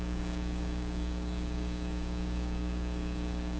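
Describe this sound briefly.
Steady electrical mains hum with a row of overtones, unchanging throughout.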